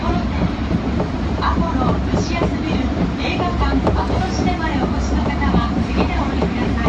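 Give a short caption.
Osaka Metro Midōsuji Line subway train running through a tunnel, heard from inside the car: a loud, steady rumble of wheels on rail.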